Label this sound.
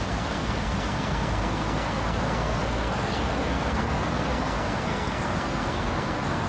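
ambient noise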